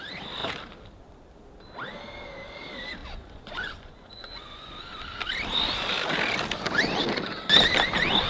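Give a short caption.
RC monster truck's motor whining in a string of short throttle bursts, the pitch gliding upward in each.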